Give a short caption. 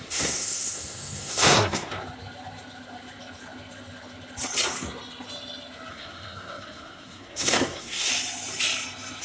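Net sealing and cutting machine working through its cycle.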